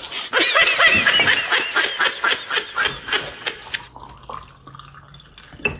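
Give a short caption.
A man drinking vodka from a glass in gulps.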